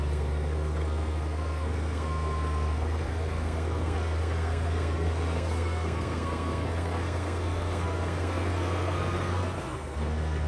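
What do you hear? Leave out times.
LiuGong B160C crawler bulldozer's diesel engine running steadily under load while it pushes earth, a loud low drone.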